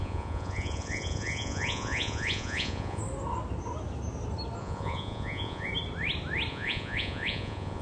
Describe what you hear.
Morning Spring Ambience - Early April
A recording of my backyard early April morning. Various birds, light traffic (far away), light breeze, and some occasional chickens. Can faintly hear me walking and doing some light chores around the yard (my apologies for that).
Spring, Rustic, traffic, Chickens, New, light, Ambience, backyard, Morning, Suburban, Birds, Atmosphere, April, Jersey, Early, neighborhood, Robins